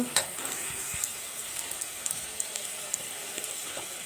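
Sliced onions, green chillies and garlic sizzling steadily in hot oil in a metal wok, with a few faint crackles, turmeric and chilli powder just added on top.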